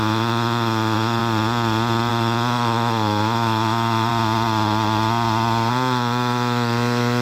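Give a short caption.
McCulloch 797 engine driving an 895 gear-drive chassis through a 2:1 gear reduction, running under load as the chain bucks through a large round of dry oak.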